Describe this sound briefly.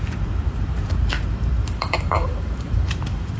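Garden scissors snipping nasturtium and cornflower stems.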